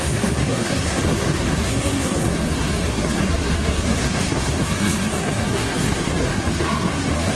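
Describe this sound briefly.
Freight train of tank cars and covered hoppers rolling past at close range: a steady, loud rumble of steel wheels on the rails with clickety-clack over the rail joints.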